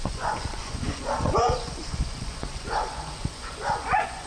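Dogs barking in a few short yips, about four in all, the loudest about one and a half seconds in.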